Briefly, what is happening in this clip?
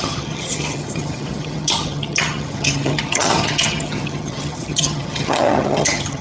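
A person chewing a mouthful of juicy turkey breast with open-mouthed wet smacking, in scattered short smacks with quieter chewing between.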